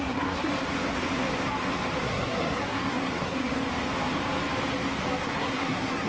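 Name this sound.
excavator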